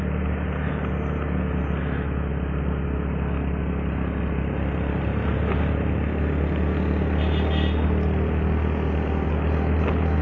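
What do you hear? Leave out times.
Scooter engine running steadily at riding speed, heard from on board with continuous wind and road noise over the microphone.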